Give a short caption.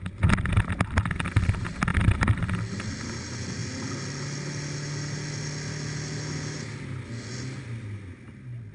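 A 4x4's engine running at low speed, heard from a camera on its bonnet as it drives a rough dirt track.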